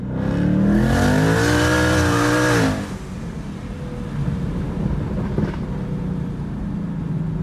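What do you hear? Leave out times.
Twin-turbocharged 5.0 L V8 of a 2019 Mustang GT with a Hellion kit, heard from inside the cabin.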